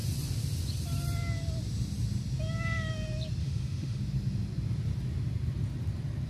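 A cat meowing twice: two drawn-out meows of level pitch, about a second and a half apart, over a steady low rumble.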